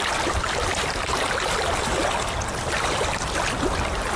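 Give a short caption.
River water lapping and splashing in small waves: a steady wash of water broken by irregular little splashes.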